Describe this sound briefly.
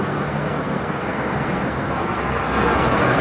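Street traffic.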